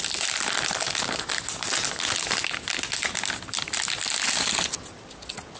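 Crinkling and crackling of a thin plastic anti-static bag as a new laptop hard drive is unwrapped by hand, stopping about five seconds in.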